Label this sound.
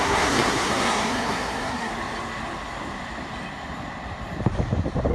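freight train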